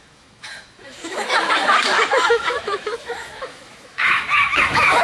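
Audience laughter, beginning about a second in and breaking out much louder about four seconds in.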